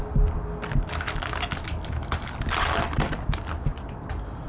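Trading-card pack wrapper crinkling as a pack is opened and its cards are pulled out, with a run of small clicks and rustles. The loudest crinkle comes about three seconds in.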